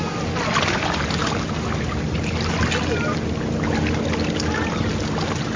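Riverside ambience: a steady low engine drone from vessels on the river, with water lapping and trickling and short high chirps scattered through it.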